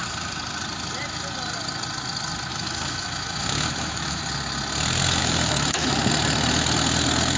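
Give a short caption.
Diesel engines of a Mahindra Arjun tractor and a JCB 3DX backhoe loader running under load while the bogged-down tractor and its sand-loaded trailer are worked free of soft ground.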